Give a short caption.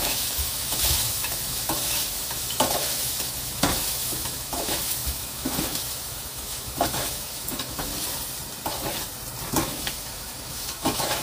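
Wooden spatula stirring and tossing sticky, sauce-glazed dried filefish strips in a nonstick frying pan: soft, irregular scrapes and taps over a faint steady hiss.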